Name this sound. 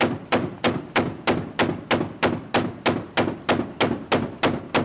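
machine gun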